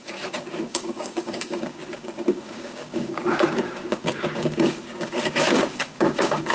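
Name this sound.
scissors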